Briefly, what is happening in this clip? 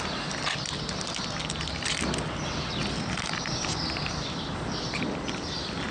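Stray cats and kittens crunching dry kibble from a plastic tub: irregular short crunches and clicks over a soft steady hiss.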